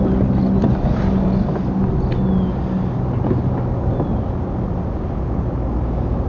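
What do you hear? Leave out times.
A low motor hum with a steady pitch that fades in and out.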